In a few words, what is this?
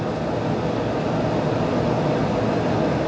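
noise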